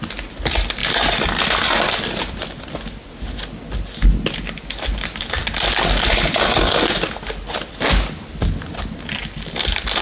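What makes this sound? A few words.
card pack wrapper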